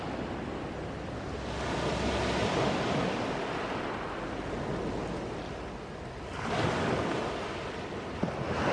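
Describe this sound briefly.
Sea waves breaking and washing up a pebble beach.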